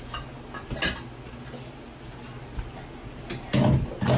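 Small metal clicks and clinks as a shower hose's threaded nut is tightened onto a shower head fitting. There are a few louder knocks near the end as the handheld shower head is handled at its mount.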